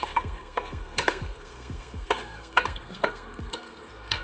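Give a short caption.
Sliced red onion and garlic sizzling in hot oil in a pan while a spatula stirs them, knocking and scraping against the pan over and over.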